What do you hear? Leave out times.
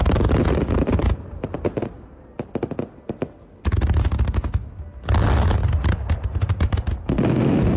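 Fireworks display: a fast string of sharp bangs from barrages of comets and rising stars.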